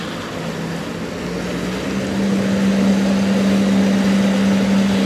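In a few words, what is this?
jet ski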